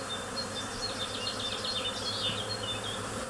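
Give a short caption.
Honeybee swarm clustered on a wooden hive box, a faint steady hum of many wings.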